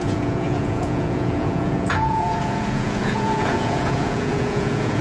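MTR M-Train passenger doors opening at a station: a sharp clunk about two seconds in as the doors release, then the two-note high-low door chime sounding twice as they slide open, over the steady hum of the stopped train.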